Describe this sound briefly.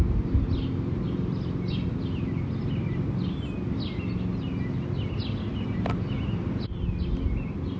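Small birds chirping over and over, short falling chirps, above a steady low hum.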